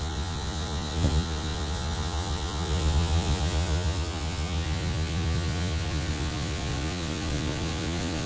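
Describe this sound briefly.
Ford E350 box van's engine idling steadily with an intermittent misfire on cylinder 4, which the mechanic suspects comes from a fouled spark plug.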